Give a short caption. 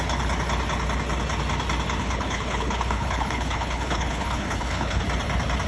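Kenworth T680 semi truck's diesel engine idling steadily, with a deep low hum.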